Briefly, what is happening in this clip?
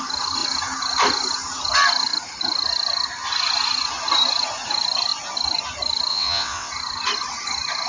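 Crows cawing several times.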